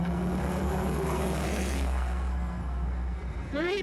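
City commuter bus engine running as the bus pulls away and passes close by. Its low drone swells with a rush of hiss in the middle, then drops away shortly before the end.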